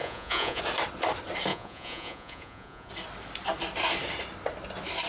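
A model aircraft's former and plastic moulding being pushed and worked into place by hand: light rubbing and scraping with a few sharp clicks and knocks, two of them close together about a second in.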